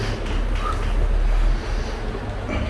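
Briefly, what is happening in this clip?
Two armwrestlers straining against each other at a training table.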